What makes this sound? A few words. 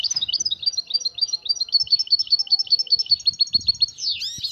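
goldfinch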